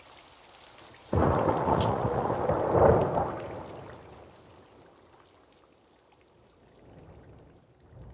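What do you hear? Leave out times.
Steady light rain with scattered drop ticks.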